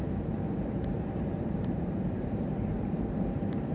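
Steady cabin noise inside an Airbus A320-212 on its landing approach: engine drone and rushing airflow heard through the fuselage, with a faint steady whine above it.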